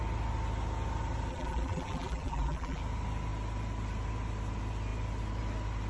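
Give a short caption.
School bus engine idling close by: a steady, loud low rumble with a thin steady whine above it.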